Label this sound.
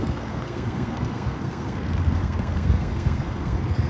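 fountain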